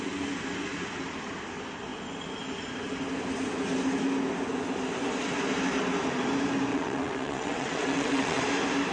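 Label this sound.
train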